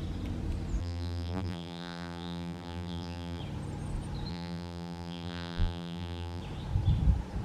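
Small birds chirping sporadically over a steady low background rumble, with a few dull low bumps near the end.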